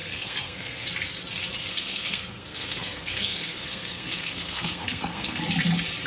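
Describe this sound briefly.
Kitchen faucet running, water splashing into the sink as something is washed under it.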